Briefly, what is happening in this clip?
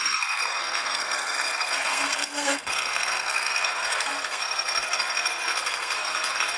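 Metal lathe running while a ground high-speed-steel form tool plunge-cuts a radius into a turning steel part, a steady cutting noise with high ringing tones; the cut is chattering slightly as the tool reaches full depth.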